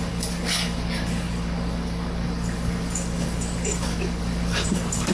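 Small dog giving a few short, rising whines in play near the end, over a steady low hum.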